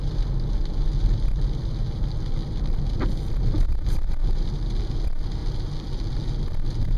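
Road noise inside a moving car's cabin in the rain: a steady low rumble of engine and tyres on the wet street, with the hiss of rain on the car.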